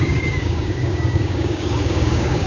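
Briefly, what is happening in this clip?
Steady rumble of street traffic, with occasional clicks and knocks of a plastic toy and its cardboard box being handled.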